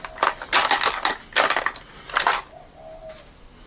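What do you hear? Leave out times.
Plastic parts of a robotic vacuum cleaner being pried and pulled apart with a screwdriver.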